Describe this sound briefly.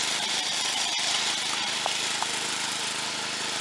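Snapper rear-engine riding mower's small engine running steadily as it drives across wet grass.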